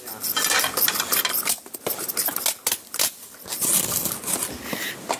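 Kitchen clatter: several sharp clinks and knocks of spoons against cups and bowls as batter is stirred, with soft scraping and rustling in between.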